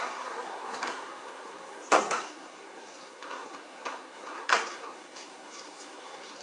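Hand screwdriver working at a metal electrical box: scattered small clicks and metal scrapes, with two sharper clicks about two and four and a half seconds in.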